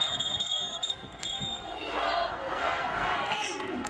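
A baseball crowd chanting a cheer together in the stands. A high, steady, whistle-like tone sounds twice in the first two seconds.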